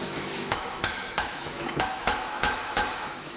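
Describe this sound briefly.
Hammer blows forging a red-hot 4140 steel bar down to size.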